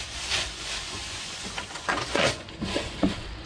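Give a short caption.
Chopped grass, feed and mineral salt being stirred together for sheep: scattered rustles and light knocks.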